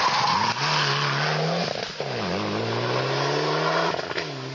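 Rally car engine pulling hard as the car accelerates away on a gravel road: the engine note climbs, dips sharply about two seconds in, climbs again, and drops once more near the end.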